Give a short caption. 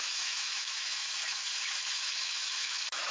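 Two whole trout frying in very hot oil in a pan: a steady sizzle.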